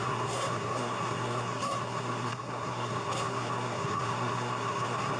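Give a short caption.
Milling machine spindle running while a boring bar bores out a bearing pocket in an aluminum block. It makes a steady motor hum with a constant whine above it and the hiss of the cut, and chips tick now and then.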